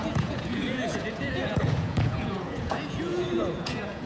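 A soccer ball kicked several times on a dirt pitch, with sharp thuds, the loudest about two seconds in. Players' voices call faintly in the background.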